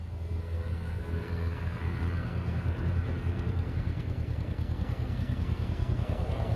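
A vehicle engine running steadily, a loud low drone that pulses quickly.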